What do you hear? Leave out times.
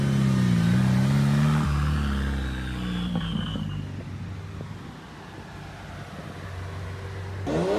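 VUHL 05's turbocharged four-cylinder engine running under way.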